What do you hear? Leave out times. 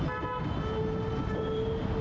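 Street traffic with vehicle horns honking.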